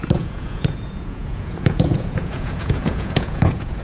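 Footballs thudding as they are kicked and caught: three sharp thuds about a second and a half apart, the last the loudest, with a few fainter knocks between.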